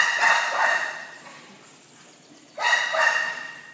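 Puppies barking in play: a flurry of sharp barks at the start and another flurry near the end, each echoing off the walls of a large bare room.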